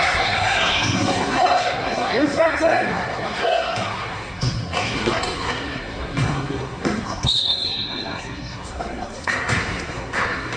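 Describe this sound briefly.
A basketball being dribbled and bouncing on a gym floor, with shouting voices of players and spectators echoing through the gymnasium.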